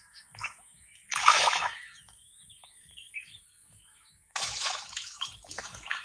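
Water splashing and sloshing as hands grope through shallow muddy water. There is one loud splash about one and a half seconds in, then a longer run of churning splashes from about four and a half seconds in.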